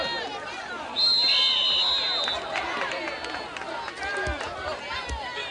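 Spectators in the stands talking and calling out. About a second in, a loud, shrill whistle blast lasts over a second, with a second, lower whistle briefly sounding with it: the referees' whistles ending the play.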